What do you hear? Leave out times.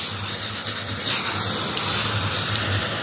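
Small handheld heat gun blowing a steady hiss of hot air to shrink heat-shrink tubing over a soldered wire joint.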